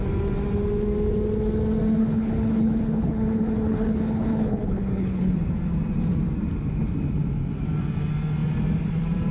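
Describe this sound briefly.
Racing kart engine heard onboard at full race pace.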